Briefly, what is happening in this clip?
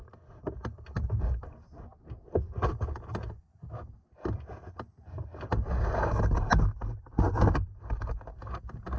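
Clothing rubbing and brushing against the camera's microphone: an irregular scraping rustle with muffled low thumps, loud and uneven throughout.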